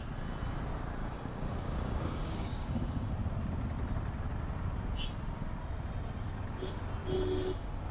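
KTM 390 Adventure's single-cylinder engine running at riding speed in city traffic, a steady low rumble mixed with wind and road noise. A brief beep sounds near the end.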